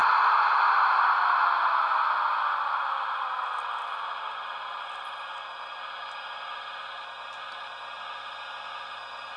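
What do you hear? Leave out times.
The sound decoder of a Märklin/Trix HO-scale SBB Ae 6/6 electric locomotive model plays the locomotive's running sound through its small speaker: a loud, steady rush of blowers and electrics.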